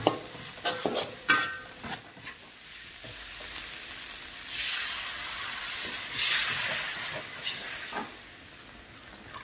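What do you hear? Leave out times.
Turmeric spice paste sizzling in a wok while a spatula stirs and scrapes the pan, giving sharp scraping clicks.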